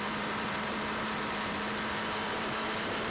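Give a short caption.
Motorcycle engine running steadily at highway cruising speed, a constant hum under a rush of wind and road noise.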